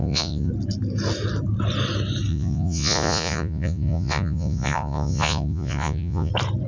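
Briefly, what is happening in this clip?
Close-miked chewing of mutton and boiled rice: wet mouth clicks and squelches.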